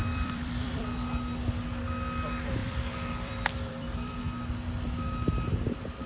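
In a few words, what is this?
reversing alarm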